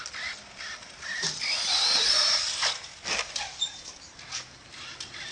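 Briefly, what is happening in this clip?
Small electric motor of a 1/36 Losi Micro Highroller RC truck whining.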